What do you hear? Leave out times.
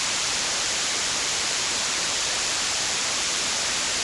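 Loud, steady static hiss, an even noise with no breaks or changes.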